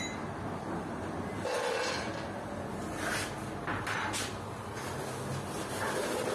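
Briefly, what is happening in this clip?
Metal pan and utensils clinking and clattering as nuts are put into a pan to be dry-roasted.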